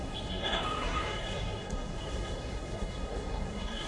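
Busy city street traffic: a steady rumble of engines with vehicle horns honking, one held for about a second near the start and shorter toots later.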